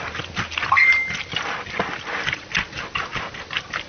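A silicone spatula stirring a thick, creamy chicken and vegetable filling in a glass mixing bowl: irregular wet squelches and clicks as it scrapes against the glass. There is a brief high squeak about a second in.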